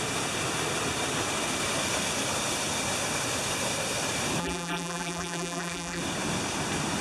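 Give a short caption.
Water-powered up-and-down frame sawmill from 1796 running: the wooden saw frame clatters in a steady rhythm as the blade cuts pine, over the constant rush of water driving the mill.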